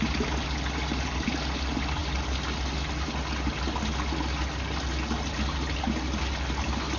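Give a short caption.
Steady trickle of running water in a koi pond.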